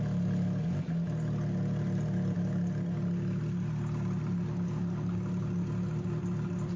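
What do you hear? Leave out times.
Porsche 997 GT3 RS Mk2's naturally aspirated flat-six idling through a Cargraphic aftermarket exhaust, freshly started. It dips briefly.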